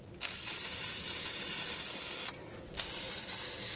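Aerosol spray can hissing in two bursts aimed at a brake caliper's bleeder valve: a long spray of about two seconds, a short pause, then a spray of about one second.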